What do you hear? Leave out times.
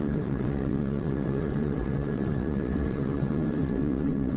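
Steady low rumbling hum of background noise with a faint steady high tone above it, unchanging throughout.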